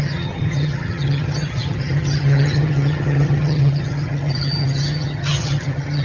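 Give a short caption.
Outdoor background with a steady low rumble and birds chirping here and there.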